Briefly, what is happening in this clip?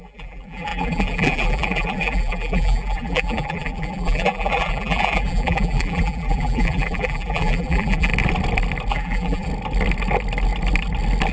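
Wind buffeting the microphone of a camera on a mountain bike riding down a rocky dirt track, mixed with the rattle and clatter of the bike over loose stones.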